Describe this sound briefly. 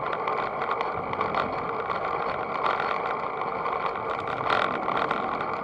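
RANS Tailwind recumbent bicycle riding along a cracked asphalt street: steady rolling noise from the tyres and ride, with a few small knocks and clicks now and then.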